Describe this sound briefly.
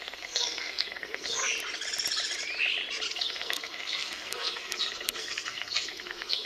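A dense chorus of many small birds chirping and whistling at once.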